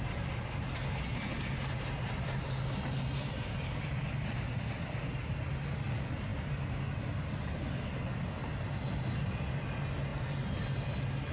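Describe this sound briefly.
Double-stack intermodal well cars of a freight train rolling past, a steady rumble of steel wheels on the rails.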